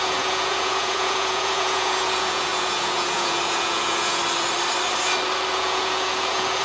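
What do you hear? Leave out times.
Jobsite table saw running and ripping wood into thin strips, its motor pitch sagging slightly under each cut.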